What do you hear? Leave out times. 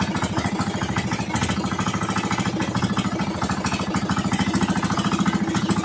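Outrigger fishing boat's engine running steadily while the boat moves at sea, an even drone that does not change in speed.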